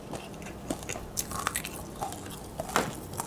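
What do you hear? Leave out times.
Crisp tortilla chips (nachos) being bitten and chewed close to the microphone: crunches and small crackles throughout.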